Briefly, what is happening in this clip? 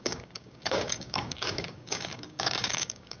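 Poker chips clicking lightly and irregularly as they are handled at the table.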